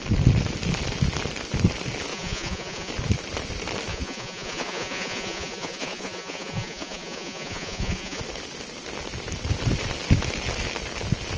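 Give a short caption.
Steady rain falling: a continuous hiss of drops.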